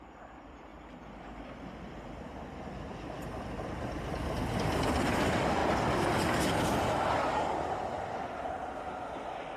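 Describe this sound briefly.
Steam-hauled train passing at speed.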